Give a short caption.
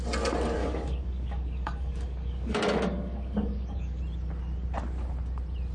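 Steel blade-wheel covers of a Wood-Mizer LT15 band sawmill being swung shut and latched.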